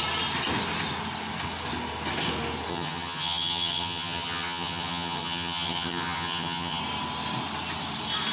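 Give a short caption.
Link-Belt Sumitomo LS-3400 long-reach excavator's diesel engine running steadily as the machine digs.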